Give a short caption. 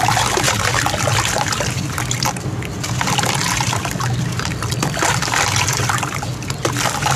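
Hands swishing and squelching through wet sand-and-cement mud in a tub of muddy water: splashing and sloshing, with wet grit crumbling off a squeezed lump and dribbling back into the water.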